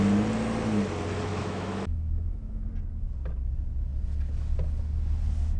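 2020 Ford F-150's 2.7-litre twin-turbo EcoBoost V6 accelerating away, its engine note rising and then falling. About one and a half seconds in this gives way to a low steady drone of the truck heard from inside the cab, with a few faint clicks.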